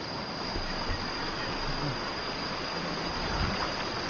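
Shallow river rushing and babbling over boulders, a steady full rush of water, with a thin steady high-pitched tone running above it.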